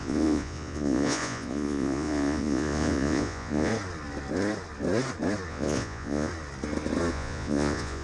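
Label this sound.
dirt bike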